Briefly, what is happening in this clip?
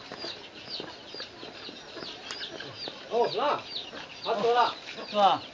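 Domestic chickens.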